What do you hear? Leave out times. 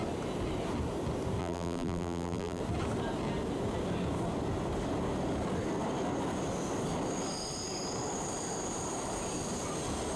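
Interior of a 1985 R62A subway car running through a tunnel: a steady, loud rumble of wheels on rail.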